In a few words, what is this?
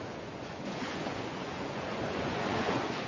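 ocean waves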